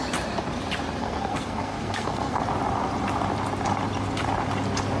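Footsteps walking on a concrete path, about two steps a second, over a steady low hum.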